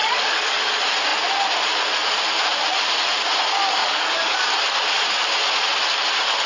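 Steady, even rush of a lahar: a muddy flash-flood torrent pouring past, swollen by heavy rain.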